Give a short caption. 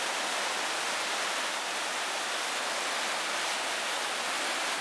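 River water rushing through whitewater rapids and over rocks, a steady, even roar.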